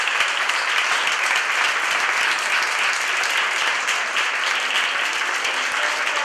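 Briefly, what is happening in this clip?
Audience applauding in a steady, unbroken round of clapping.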